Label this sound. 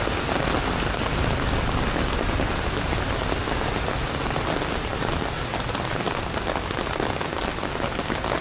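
rain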